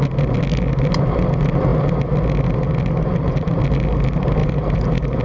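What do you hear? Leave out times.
Steady wind rumble on a bicycle-mounted camera's microphone, mixed with tyre and road noise while riding along at speed, with a few faint brief ticks.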